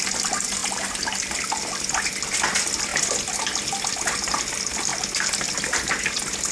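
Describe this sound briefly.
Rainwater leaking through a window's roller-shutter housing, dripping and trickling steadily into a bucket below, with many small drip ticks over a constant watery hiss.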